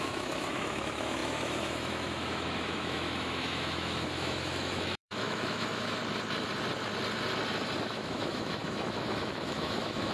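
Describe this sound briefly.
Farmtrac 6055 PowerMaxx tractor's diesel engine running steadily while the tractor drives along the road, heard from the driver's seat.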